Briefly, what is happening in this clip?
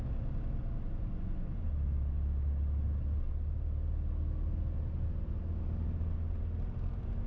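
Mercedes-Benz Sprinter van on the move, heard from the cab: a steady, loud low engine and road rumble.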